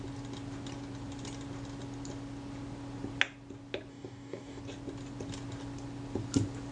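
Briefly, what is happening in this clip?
Steel tweezers and small metal parts clicking and tapping against the Rolleiflex camera's metal body while the film-advance parts are fitted.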